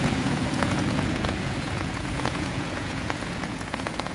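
Steady rain falling, with scattered sharp ticks of drops landing close by.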